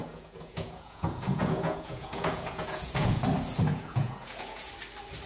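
A run of clicks, knocks and scraping as the front assembly of a mechanical iris shade is pulled off its laser-cut aluminium frame, busiest and loudest in the middle.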